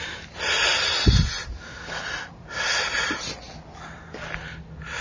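Heavy breathing close to the microphone, three breaths about two seconds apart, with a dull thump about a second in.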